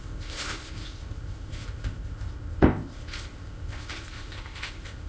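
Cotton saree fabric rustling as it is unfolded and spread out by hand on a wooden tabletop, with a single sharp knock about two and a half seconds in. A steady low hum runs underneath.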